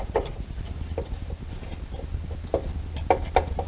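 Scattered light metal clicks and taps of a 6 mm Allen wrench working at the very tight caliper mount bolts on an ATV's rear brake, over a low steady hum.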